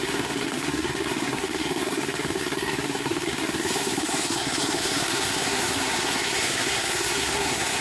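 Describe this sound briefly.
A single-cylinder Dongfeng diesel engine runs steadily, belt-driving a circular saw that rips a long timber lengthwise.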